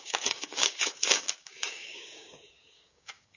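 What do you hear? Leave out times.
A Weiß Schwarz foil booster pack being opened.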